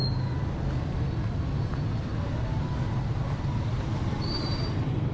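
Road traffic on a busy street: a steady low rumble of passing vehicles' engines. Two short high squeaks sound, one right at the start and one near the end.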